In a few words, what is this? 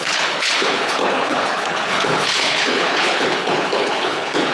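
thumps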